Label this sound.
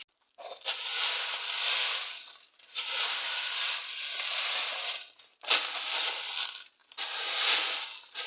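dry pods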